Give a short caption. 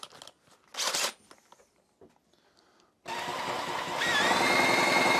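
Two short rasping strokes.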